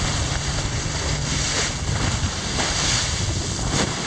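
Wind buffeting the microphone, giving a steady heavy rumble, over the rush of open-sea waves against the hull of a boat under way.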